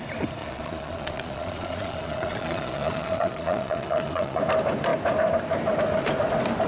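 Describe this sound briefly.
Miniature steam locomotive hauling a train of passenger carriages, fading in and growing louder as it approaches and passes.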